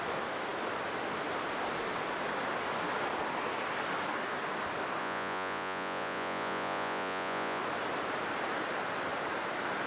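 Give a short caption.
Steady rush of river water flowing fast.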